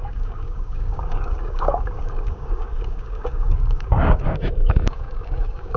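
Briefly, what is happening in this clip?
Muffled water sloshing and gurgling heard with the camera under the surface, with a low rumble and scattered clicks and knocks.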